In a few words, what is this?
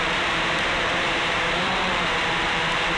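quadcopter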